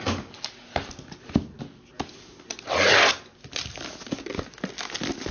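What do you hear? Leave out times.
Plastic wrapping torn and crinkled off a trading-card box, in irregular rustles and crackles.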